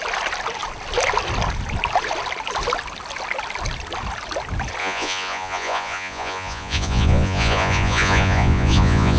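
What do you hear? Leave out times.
Small waves lapping and splashing against the rocky shore of a reservoir, with scattered small ticks.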